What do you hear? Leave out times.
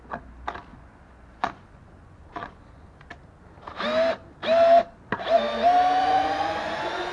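Makita DHP481 18V cordless drill-driver motor running in short trigger bursts.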